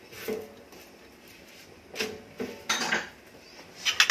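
Kitchenware clinking and knocking against a metal cooking pot as spices are tipped in from a small bowl: a few separate knocks, then a quick run of sharp clinks near the end.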